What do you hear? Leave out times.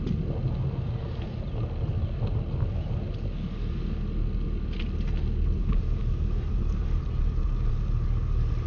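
Steady low rumble of riding a bicycle: tyre and wind noise on the microphone. A few short sharp clicks come through it.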